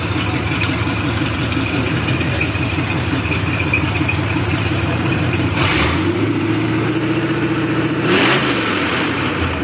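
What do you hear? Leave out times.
1974 Chevy C10 pickup engine running at idle through open headers, with a steady pulsing exhaust note.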